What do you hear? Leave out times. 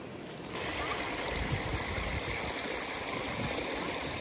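A small creek running over rocks and into shallow pools.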